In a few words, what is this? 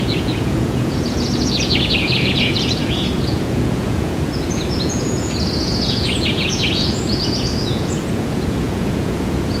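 songbird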